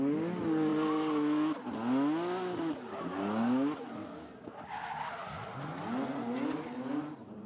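Supercharged BMW M3 E46's S54 straight-six engine revving up and down over and over while drifting, with the rear tyres squealing and skidding. The sound fades out near the end.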